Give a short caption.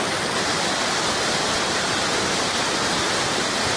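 Fast river rushing over whitewater rapids: a steady, even hiss of water that never changes.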